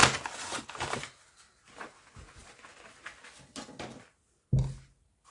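Wheat flour pouring out of a 1 kg paper flour bag into a plastic bowl, with the paper bag rustling, for the first second or so. Then come a few faint handling sounds and a single soft knock near the end.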